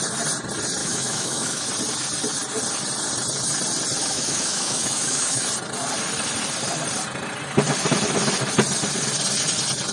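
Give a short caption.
Gravity-feed spray gun hissing steadily as compressed air atomises paint onto a motorcycle frame.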